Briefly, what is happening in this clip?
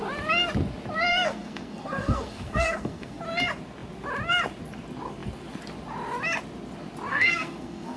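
Nebelung cat meowing over and over.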